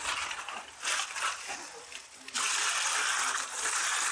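Aluminium foil crinkling and rustling as gloved hands work the foil wrapping around a slab of pork ribs: a few short crackles in the first half, then a longer, louder stretch of crinkling from a little past halfway.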